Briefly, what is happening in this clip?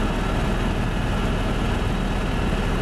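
Helicopter in cruise flight heard from inside the cabin: a loud, steady drone of rotor and engine with a few constant high whining tones over it.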